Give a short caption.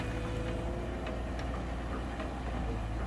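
Heavy diesel engine of construction machinery running steadily with a deep, even note, a few faint clicks over it.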